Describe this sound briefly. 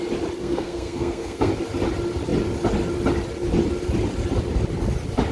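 Tobu 10030 series electric train pulling slowly out of a siding, its wheels clicking over rail joints and points over a steady rumble.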